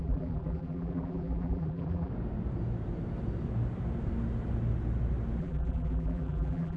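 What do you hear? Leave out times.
Steady low electrical hum from a stopped Hankyu electric train's onboard equipment.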